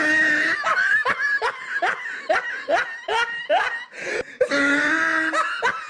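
A person laughing loudly and hard, a rapid string of short high-pitched bursts at about three a second, with longer drawn-out cries of laughter near the start and near the end.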